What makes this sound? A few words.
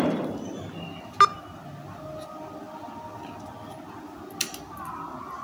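marker pen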